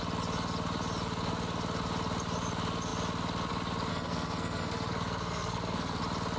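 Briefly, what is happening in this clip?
Kubota M6040SU tractor's diesel engine idling steadily.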